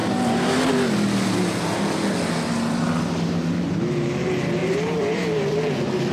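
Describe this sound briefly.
Vintage winged sprint car engines running laps of a dirt oval.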